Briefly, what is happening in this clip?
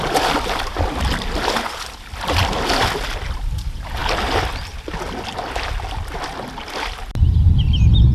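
Wooden canoe being paddled hard.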